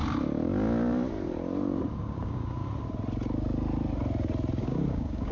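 Enduro dirt bike engine being ridden hard, heard close up from the rider's helmet. The revs rise and fall about half a second in and again near the end as the throttle is worked over rough trail.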